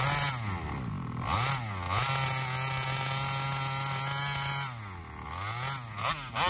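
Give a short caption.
Taylor RC 35cc reed-valve two-stroke engine in a large-scale RC car, revving up and down over and over. It mixes short throttle blips with a few steady stretches.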